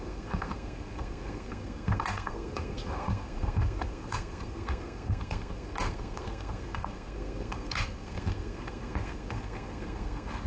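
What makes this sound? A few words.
plastic casing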